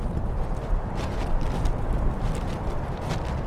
Lithuania, Utena, plastic in wind
some plastic package partly frozen in snow
Utenos apskritis, Lietuva, European Union, 16 March